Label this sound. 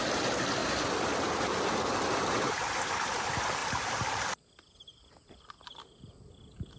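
stream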